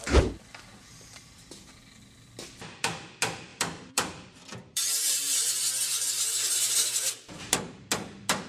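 Hammer rapping on the steel floor-pan edge of a 1957 Chevy Bel Air body, sharp metal-on-metal strikes about three a second. A dull thud comes near the start. A little past halfway, a loud steady hiss cuts in for about two and a half seconds and stops abruptly, and then the hammering resumes.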